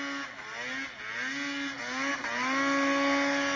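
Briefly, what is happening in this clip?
Arctic Cat Alpha One snowmobile's two-stroke engine revving hard through deep powder, its pitch dipping and climbing again with each throttle change.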